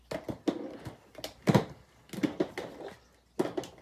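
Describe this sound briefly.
Packaged makeup products being handled in a cardboard box.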